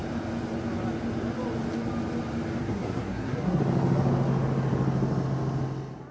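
A running engine's steady hum over outdoor background noise. About three and a half seconds in, a louder, lower-pitched hum comes in.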